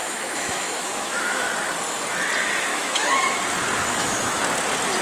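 Steady noise of a group bicycle ride on a city street, with faint voices of riders in the distance.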